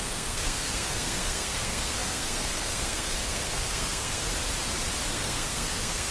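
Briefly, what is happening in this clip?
Steady white noise: an even hiss with no breaks or changes.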